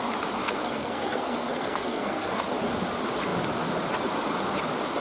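Steady hiss of insects buzzing, with scattered light crackles of footsteps on dry bamboo leaves.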